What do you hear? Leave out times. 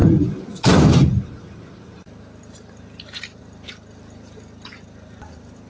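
Metal scrap and bicycles being handled and set down.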